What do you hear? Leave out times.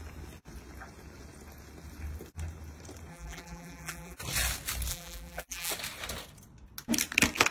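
Table and eating sounds: scattered clinks and knocks of dishes and a glass, with several longer crackly bursts of grilled lobster and roast chicken being pulled apart and eaten.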